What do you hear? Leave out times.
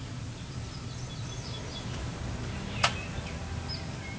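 Small birds chirping and calling in short bursts over a steady low background noise.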